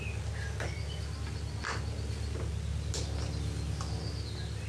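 Plastic clips of a Samsung Galaxy S2's outer casing clicking loose as a flathead screwdriver pries it up: about five sharp clicks spread over four seconds, the loudest about two seconds in, over a low steady hum.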